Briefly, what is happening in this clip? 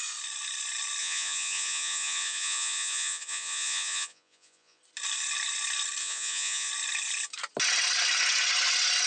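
Workshop tools working wood: a steady, hissy machining noise with a faint whine, in several shots that cut off abruptly and start again.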